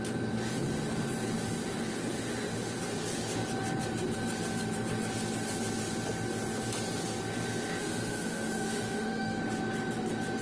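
Steady mechanical hum with a few fixed tones, like a shop fan or air-conditioning unit running. Faint light clicks come now and then, a little more often near the start and near the end.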